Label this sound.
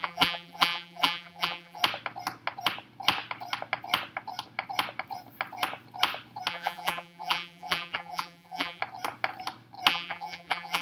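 bottle pump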